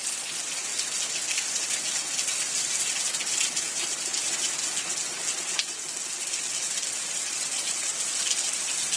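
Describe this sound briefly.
Heavy rain falling on wet brick paving, puddles and garden plants: a steady, dense hiss of countless drops.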